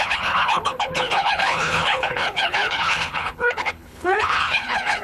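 Several domestic geese honking and calling over one another, excited at being given feed. The calls overlap almost without a break, with a brief lull about three and a half seconds in.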